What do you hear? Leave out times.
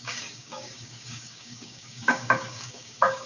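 Wooden spoon knocking and scraping against a cast-iron skillet as browning sausage is broken up, over a steady frying sizzle.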